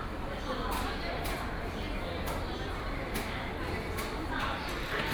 Tiantong Road Station, Shanghai - Toward the subway station
From shopping malls to metro station, The sound of the crowd, Station broadcast messages, Binaural recording, Zoom H6+ Soundman OKM II